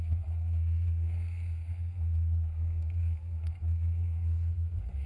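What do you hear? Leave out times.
Jet ski engine running at speed while towing a rider behind it: a loud, steady low drone, mixed with wind buffeting on the microphone.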